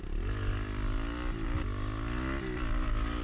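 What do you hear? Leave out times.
Kawasaki KLX110 pit bike's small single-cylinder four-stroke engine running low.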